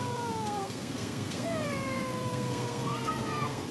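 Splash-pad water spraying steadily, with high, drawn-out vocal cries from children over it: a short falling cry at the start, a long slowly falling one through the middle, and a shorter rising-and-falling one near the end.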